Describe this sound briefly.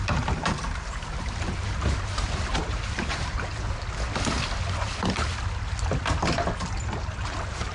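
River water running over a shallow gravel riffle, a steady rush.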